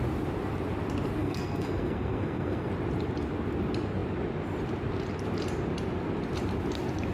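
Siberian husky eating dry kibble from a steel plate: scattered short crunches and clinks against the plate over a steady low background noise.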